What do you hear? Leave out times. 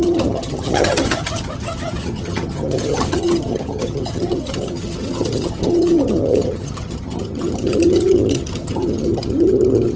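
Domestic pigeons cooing.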